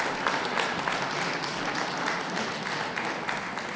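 Audience applauding, a dense patter of hand claps that begins to thin out near the end.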